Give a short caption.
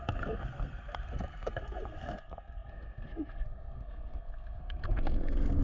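Underwater sound heard through an action camera's waterproof housing: a muffled steady hiss dotted with many sharp clicks and crackles.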